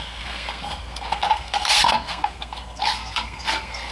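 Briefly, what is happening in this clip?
Panels of a Lixada folding metal wood stove being slotted together and adjusted by hand: irregular metallic clicks and knocks.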